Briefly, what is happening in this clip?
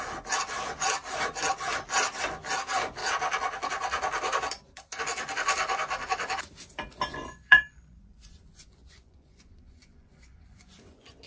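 Hand filing of a pipe cutter's cast metal frame held in a vise, a round file rasping back and forth. Quick, continuous strokes come first.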